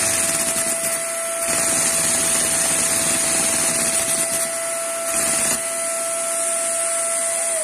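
Vacuum cleaner motor whining steadily while its suction drives a LEGO inline-two-cylinder vacuum engine, whose plastic pistons and valves clatter underneath. About seven and a half seconds in, the whine slides down in pitch and fades as the vacuum motor spins down.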